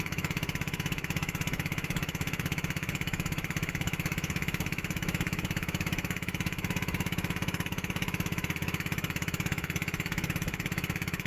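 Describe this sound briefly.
Motor of a boat towing a banana boat, running steadily at speed, with the rush of water and wind past the boat.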